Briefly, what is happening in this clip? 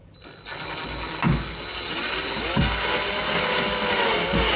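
Cordless drill-driver running, driving a screw.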